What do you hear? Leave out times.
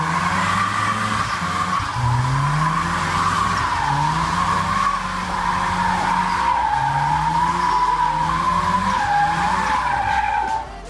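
Mazda RX-7 Turbo's 13B twin-rotor rotary engine revving up and dropping back over and over while its rear tyres squeal steadily in a sideways spin.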